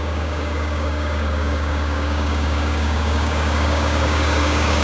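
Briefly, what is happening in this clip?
Diesel engine of a tractor-trailer fuel tanker running with a steady low drone as it works round a hairpin bend, growing louder as the truck draws close, with a rushing of tyres and engine at its peak and a single short knock as it passes.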